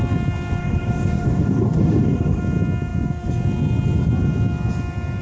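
Ship's horn sounding one long, steady blast, a single held note with overtones, over a low, uneven rushing noise.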